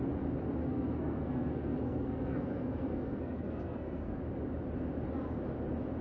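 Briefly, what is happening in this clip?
Steady running noise of a diesel passenger train heard from inside the carriage: an even hum from the engine and wheels on the rails, with a steady low drone.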